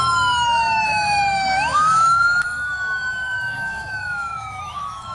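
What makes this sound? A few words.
siren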